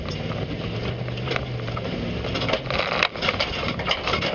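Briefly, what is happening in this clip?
Truck driving, its engine rising and falling in speed under heavy road and chassis noise, picked up close by a camera mounted under the vehicle beside the rear suspension.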